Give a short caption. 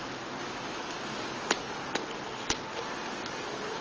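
Fingertip taps on the plastic resistive touchscreen of a JXD S18 mini tablet: several short, sharp clicks at irregular intervals over a faint steady hiss.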